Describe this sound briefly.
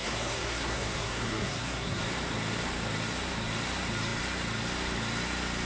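BMW E46 M3's S54 straight-six engine started.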